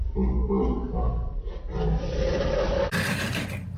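Men making wordless vocal sounds in short voiced stretches over a deep low rumble. About three seconds in, the sound cuts abruptly to a brighter, noisier room recording.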